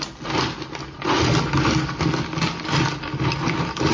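Ice cubes clinking and grinding against each other and the stainless steel bucket as a champagne bottle is pushed down into the ice, with a louder burst of crunching about a second in.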